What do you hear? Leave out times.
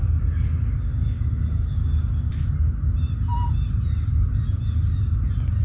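Macaque coo calls.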